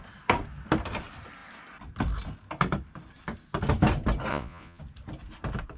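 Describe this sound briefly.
Irregular wooden knocks, thunks and scraping as an old window is pried and pulled out of its wooden frame.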